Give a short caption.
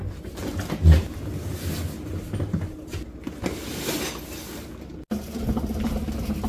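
Luggage being handled and loaded onto a hotel luggage cart: rustling fabric bags and knocking hard-shell suitcases.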